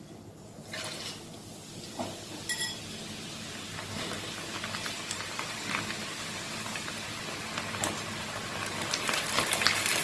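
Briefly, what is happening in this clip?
Yellow moong dal deep-frying in hot oil in a steel kadhai, sizzling and crackling with many small pops.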